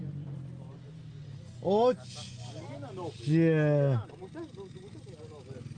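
ATV engine idling steadily through an aftermarket slip-on exhaust, run without its dB killer. Two loud shouts cut over it, a short one about two seconds in and a longer one just before the middle.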